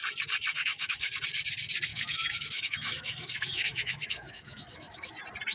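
Fast, rhythmic scratchy rubbing close to the microphone, many strokes a second, starting just after the beginning and stopping shortly before the end.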